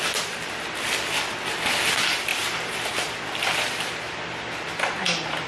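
Clear plastic bag crinkling and rustling as a vacuum cleaner's floor-nozzle attachment is pulled out of it. There are a few sharp clicks of hard plastic near the end.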